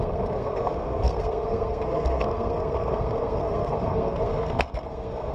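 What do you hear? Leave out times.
Riding noise from a bicycle-mounted camera: steady wind and road rumble with a constant hum and small rattles.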